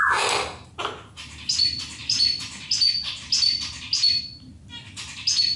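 Pet parrot calls: a loud, harsh squawk that falls in pitch right at the start and a shorter one about a second in, then a run of about five short, high chirps roughly every half second, and more chirps near the end.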